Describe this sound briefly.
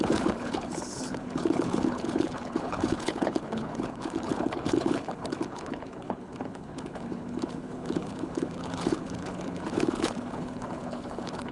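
School van engine running at low speed, heard from inside the cabin, with a steady low hum and frequent irregular rattles and knocks as the van rolls slowly over rough ground.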